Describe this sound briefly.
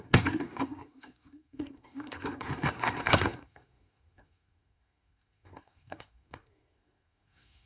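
Plastic housing and dust-compartment lid of a Eureka Mighty Mite canister vacuum being handled: irregular bursts of plastic clattering and knocking, with sharp clicks of the lid and latches.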